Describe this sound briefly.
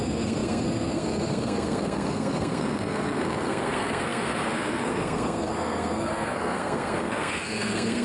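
Multirotor drone's brushless motors and propellers whining, picked up by the onboard camera with rushing air noise over the microphone.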